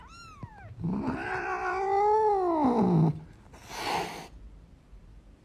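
A kitten gives one short, high mew, then an adult cat lets out one long yowl that rises and then falls in pitch, followed by a short hiss.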